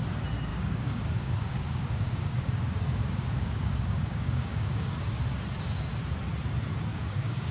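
Steady low outdoor rumble, with a few faint, short high chirps scattered through it.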